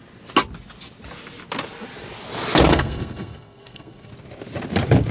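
Handling noises in the rear cabin of a 2008 BMW 550i. A sharp click comes about half a second in, a heavier thump around two and a half seconds in, and a couple of clicks near the end, as the fold-down rear armrest is put away and the rear door is opened.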